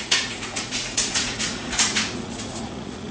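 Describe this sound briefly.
A stiff sheet of dried dyed paper rustling and crackling in irregular little clicks as it is held and tilted by hand, over a steady low hum.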